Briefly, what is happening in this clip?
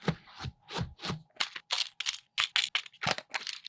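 Small metal parts of a Toyan V8 model engine kit being handled and screwed together.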